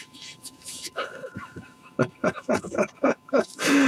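Soft rustling of trading cards handled in gloved hands, then a man laughing in a quick run of short breathy pulses, about five a second, that start about halfway through and end in a louder exhale.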